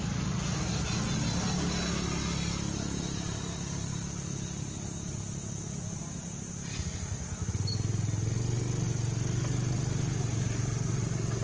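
A motor vehicle engine running steadily with a low drone, which turns deeper and louder about seven and a half seconds in.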